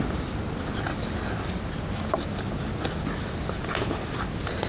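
Folded paper rustling softly as a partly folded origami model is turned and pressed in the hands, with two sharp clicks, a little over two seconds in and about four seconds in.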